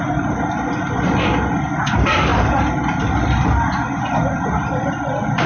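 Steady engine and road rumble heard from inside a moving vehicle. A sharp knock about two seconds in, with a smaller click near the end.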